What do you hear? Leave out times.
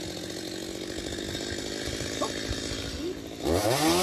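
Two-stroke chainsaw running at idle.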